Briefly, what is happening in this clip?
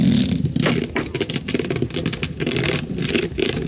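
The backs of fingernails scratching and tapping on a surface in quick, repeated strokes.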